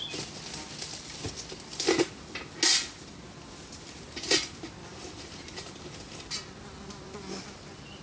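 A few brief rustles and knocks from someone pushing through brush and working low at a wire fence, the loudest a little over two and a half seconds in, over faint insect buzzing.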